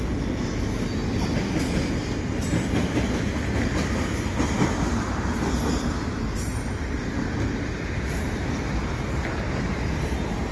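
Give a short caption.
Double-stack container well cars of a CN freight train rolling across a steel girder bridge: a steady rumble of wheels on rail with scattered clicks and clanks.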